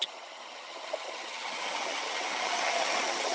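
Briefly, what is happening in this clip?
Class 720 Aventra electric multiple unit passing at speed, its wheels clicking rapidly and repeatedly over rail joints above a steady rushing noise.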